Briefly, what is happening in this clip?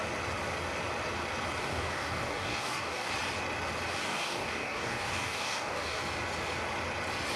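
Wood lathe running steadily while a hand-held chisel cuts into the spinning wooden baluster, the cutting hiss swelling briefly a few times.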